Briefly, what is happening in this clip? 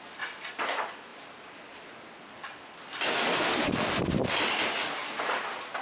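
Green-winged macaw wing flapping in several noisy bursts with quieter gaps between, mixed with clattering as the bird lands and shifts on the wooden perches.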